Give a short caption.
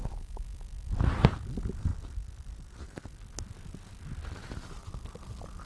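A human stomach growling and gurgling from an upset stomach: a low rumble under a string of short gurgles and squeaks.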